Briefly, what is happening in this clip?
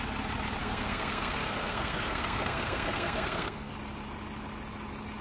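Diesel engine of an AMW 3118HL tipper truck idling steadily during an HHO engine carbon-cleaning treatment.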